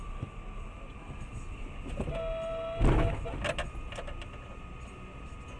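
Steady road noise from a moving vehicle. A short car horn blast comes just past two seconds in and is cut off about three seconds in by a loud collision impact, followed by several smaller knocks and clatters.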